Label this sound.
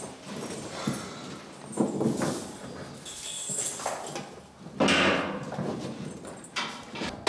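floor scraping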